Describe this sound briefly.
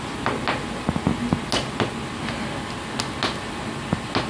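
Fingertip pressing keys on a 4x5 membrane keypad.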